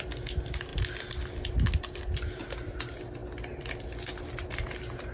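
Light, irregular clicks and crinkles of a small mystery-pin blind bag being handled and opened by hand, with one duller knock about one and a half seconds in.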